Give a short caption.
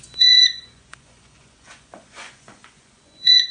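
Air fryer's touch control panel beeping at each button press as the cooking time is set: seven short high beeps, some in quick succession.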